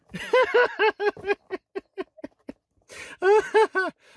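A person's voice making wordless, high-pitched sounds in quick, short syllables, in two runs, the second about three seconds in, after a single knock right at the start.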